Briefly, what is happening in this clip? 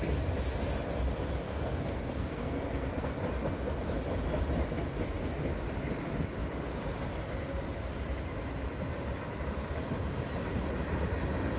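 Freight cars rolling steadily past: the rumble and clatter of steel wheels on the rails.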